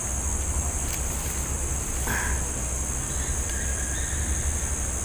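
Steady, high-pitched chirring of insects, unbroken throughout, over a low rumble.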